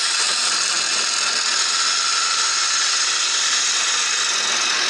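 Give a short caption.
Gouge cutting into a spinning she-oak bowl blank on a wood lathe.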